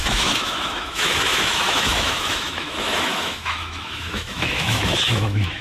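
Plastic bags and packaging rustling and crinkling as gloved hands rummage through bagged produce, loudest a second or two in.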